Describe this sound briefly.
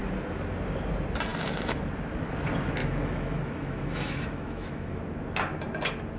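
Workshop handling noises: several sharp knocks and clacks and two short scraping rasps over a steady low rumble.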